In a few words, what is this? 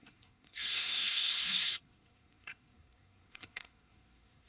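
drill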